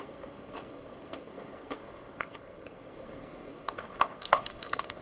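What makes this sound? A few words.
plastic lid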